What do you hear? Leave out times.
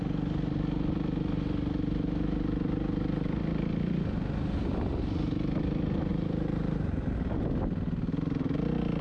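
Suzuki RM-Z450 dirt bike's single-cylinder four-stroke engine running on the trail.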